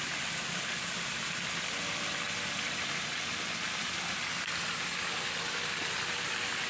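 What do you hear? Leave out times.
Steady background hiss with a faint low hum, broken by a few sharp isolated clicks scattered through it.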